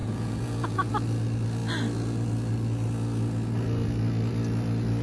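A car's engine idling with a steady, unchanging hum, heard from inside the cabin, with faint brief sounds about one and two seconds in.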